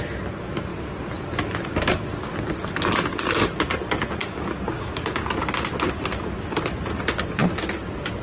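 A stiff cat food bag crinkling and rustling as it is handled and opened, in irregular clusters of short crackles.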